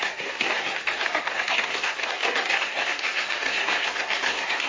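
Plastic shaker bottle of drink being shaken hard and fast to mix in a powdered drink mix: a rapid, continuous rattling and sloshing.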